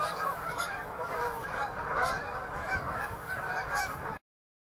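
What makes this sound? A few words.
geese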